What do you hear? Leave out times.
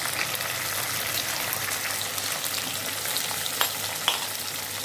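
Goat liver, lung and windpipe pieces frying in hot oil in a pan-type pressure cooker over a high flame: a steady sizzle with a few scattered sharp clicks.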